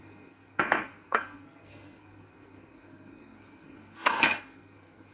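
Dishes handled on a kitchen counter. About a second in, a glass dish is set down with a clack, followed by a lighter knock. Around four seconds in comes a longer clatter as the serving tray holding a raw leg of mutton is moved.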